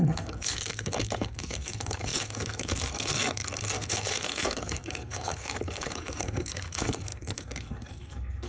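Foil wrapper of a Panini Prizm baseball card fat pack being torn and crinkled open by hand, a dense crackling rustle that dies down near the end as the cards are slid out.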